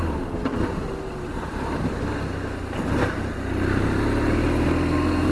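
BMW R1200GSA's boxer-twin engine running at low speed, heard from the rider's seat. The engine note grows steadier and a little louder about three and a half seconds in.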